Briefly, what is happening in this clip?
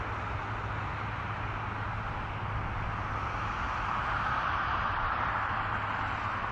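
Twin-engine jet airliner at takeoff thrust, rolling away down the runway and lifting off.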